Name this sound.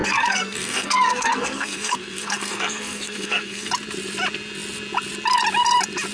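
sanding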